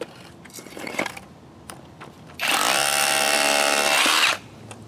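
Cordless hammer drill starting up about two and a half seconds in and hammering its spiral bit into a block of cemented-together bricks for about two seconds, then stopping. A few light knocks come before it starts.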